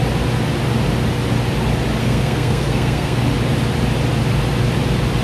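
Steady low hum with an even hiss over it, unchanging throughout, with no distinct knocks or clicks.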